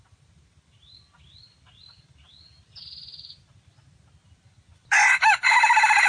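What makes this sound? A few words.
rooster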